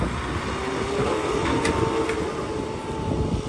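Small fire truck driving slowly past, its engine running steadily, the engine note rising slightly about half a second in and then holding.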